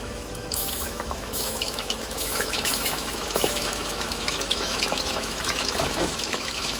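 Potato-starch-coated chicken wing pieces deep-frying in hot oil at about 170 °C: a dense sizzle full of small crackling pops. It grows louder in steps during the first couple of seconds as more pieces go into the oil.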